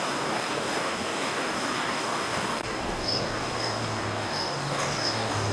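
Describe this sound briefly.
Steady rush of running water, with short high bird chirps repeating over it and a low hum underneath.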